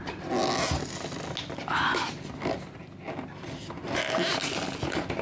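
Glued flap of a cardboard collector's box being prised and peeled open, in short, irregular tearing and scraping bursts with a few small clicks, the loudest tearing near the end.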